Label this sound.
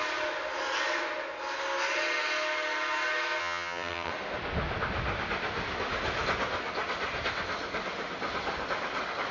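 steam whistle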